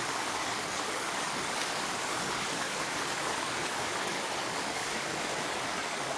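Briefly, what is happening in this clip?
A small rocky woodland stream flowing: a steady rush of running water, with a few faint clicks.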